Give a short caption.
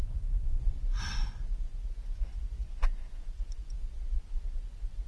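A climber's two heavy exhales.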